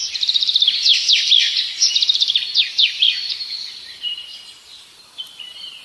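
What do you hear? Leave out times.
A songbird singing.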